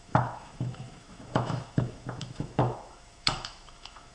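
Small microwave-oven magnet pieces clicking against each other and against the steel claw-pole half of a car alternator rotor as they are fitted by hand. There are about eight sharp, irregular clicks and taps.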